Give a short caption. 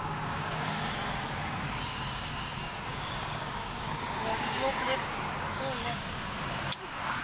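Steady road and engine noise inside a moving car's cabin.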